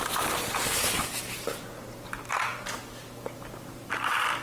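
Soft rustling of a white wrapping sheet being pulled off a compact mechanical keyboard, with a few light clicks as it is handled. Near the end comes a quick run of key presses on its mechanical switches.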